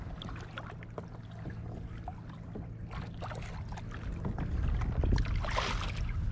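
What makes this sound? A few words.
water lapping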